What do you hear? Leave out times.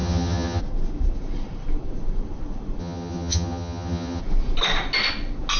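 A kitchen utensil knocking and clinking against a cooking pot as rice and fillings are spooned into it in layers.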